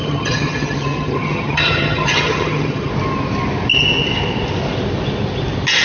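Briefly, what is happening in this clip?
Sparring swords clashing against each other and against a metal buckler.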